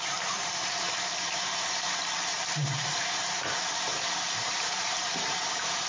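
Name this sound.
faucet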